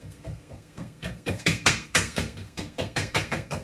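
A run of irregular light taps and clicks from hands working dough on a kitchen counter. It starts about a second in and grows busier toward the end.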